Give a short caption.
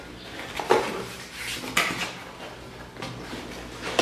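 Cardboard box being opened by hand, a graphics-card box, with its paper tab pulled and its flaps bent back.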